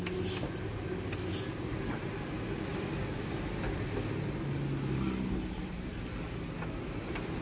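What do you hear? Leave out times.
Medium delivery truck's diesel engine running, heard from inside the cab. Its pitch rises and falls a few times as the engine speed changes, and there are a few sharp clicks.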